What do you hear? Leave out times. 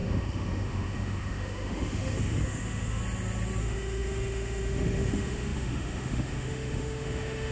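Diesel power pack of a self-propelled modular trailer running steadily as the trailer creeps under the locomotive, with a higher steady tone that shifts up and down in pitch a few times. Wind buffets the microphone.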